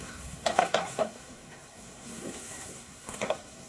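Handling sounds of paper, a cardboard carton and a glass bottle being moved on a blanket: a quick cluster of light taps and rustles about a second in, a faint scrape, then a couple more taps near the end.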